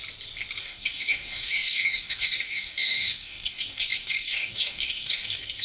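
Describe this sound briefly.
Steady high-pitched chorus of insects.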